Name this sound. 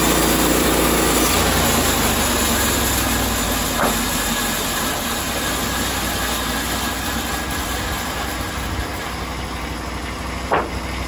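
sawmill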